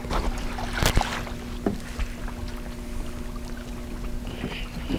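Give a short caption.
Baitcasting fishing reel being cranked as a hooked fish is wound in: a steady whir with a few sharp knocks.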